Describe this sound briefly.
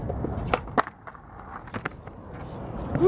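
Skateboard rolling on a concrete skatepark, broken by many sharp clacks of the trucks and board hitting the ledge and the ground during 50-50 grind attempts.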